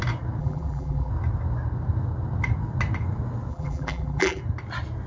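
Scattered metal clicks and knocks as a piston and connecting rod are worked out of a MerCruiser 3.0-liter engine block by hand, the sharpest knock about four and a half seconds in, over a steady low hum.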